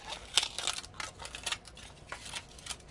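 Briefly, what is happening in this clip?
Protective film being peeled off a laptop hard drive by hand.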